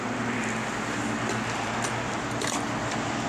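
Steady background hum, with a few faint clicks as gear in a canvas haversack is handled, about one and a half, two and two and a half seconds in.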